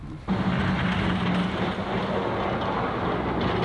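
Road traffic passing on a snow- and slush-covered road: a steady tyre hiss over a low engine hum, starting suddenly about half a second in.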